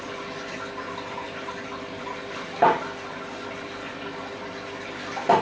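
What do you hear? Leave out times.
Aquarium filter running: a steady hum with water trickling.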